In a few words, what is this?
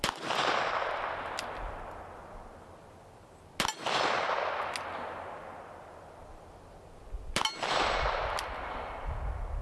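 revolver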